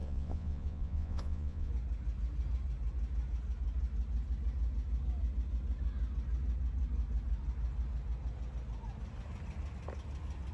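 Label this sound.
car engine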